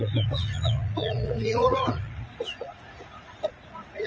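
Chickens clucking, with one longer drawn-out call a little after a second in, and small birds chirping high above them. Under them runs a low steady hum that stops about two and a half seconds in.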